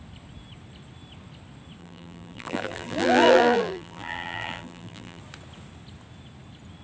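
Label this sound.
fish splash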